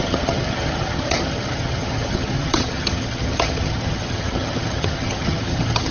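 Computer keyboard typing: faint, irregularly spaced key clicks.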